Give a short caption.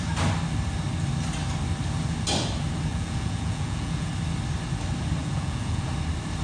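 Steady low rumble of kitchen equipment running.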